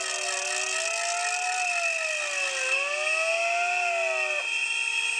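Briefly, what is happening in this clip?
Protesters' noisemakers.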